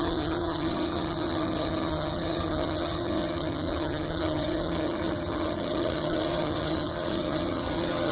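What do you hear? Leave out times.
1970 Chrysler 3.6 HP two-stroke outboard motor running steadily under way, holding one even engine note with no change in speed.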